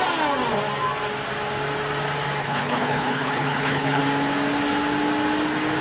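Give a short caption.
Wheeled feller buncher running as it cuts standing pines: diesel engine and disc saw head.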